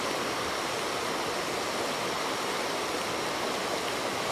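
River water rushing over a low weir close by: a steady, even rush of whitewater.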